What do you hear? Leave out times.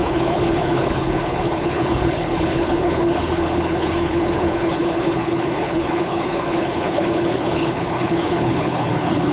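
Countertop blender motor running steadily, blending a mango smoothie of mango, ice and syrup, with a constant whine over a dense grinding noise.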